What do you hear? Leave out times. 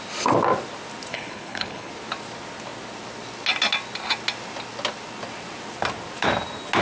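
Metal tool tapping a bearing seal down into its seat in the drive end of a WEG electric motor: irregular light knocks, some single and some in quick clusters, as the seal is driven in.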